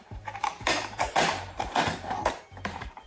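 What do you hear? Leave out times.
A folding cardboard gift box being creased and assembled by hand: irregular sharp clicks and crackles of the paperboard.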